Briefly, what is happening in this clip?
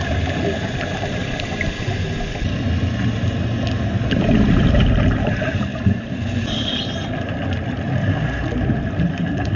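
Muffled underwater noise picked up by a camera in its waterproof housing.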